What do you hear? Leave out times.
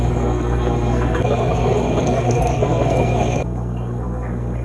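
Water moving in an aquarium, an even wash of liquid noise over a steady low hum.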